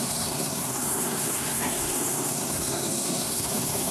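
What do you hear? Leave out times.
Plywood-waste crushing machine and its chip elevator running: a steady machine drone with several held hum tones under a loud high hiss.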